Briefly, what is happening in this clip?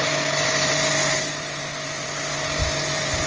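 Orion Superjet 100S electric pressure washer running, its motor humming steadily under the hiss of water spraying through a 25-degree tip spray nozzle.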